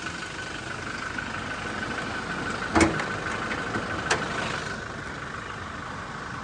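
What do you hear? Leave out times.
Toyota Innova Venturer's 2.4-litre four-cylinder turbodiesel idling steadily.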